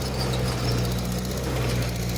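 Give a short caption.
Farm tractor engine running steadily under load while pulling a plow through the soil, heard close from the driver's seat.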